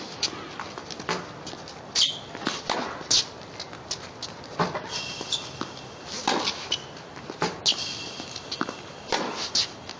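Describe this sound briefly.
Tennis balls struck by a racket and bouncing on a hard court.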